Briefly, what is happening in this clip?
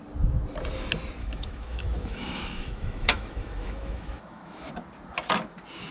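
Scattered clicks, clinks and knocks of hand tools and metal parts being handled during engine-bay work.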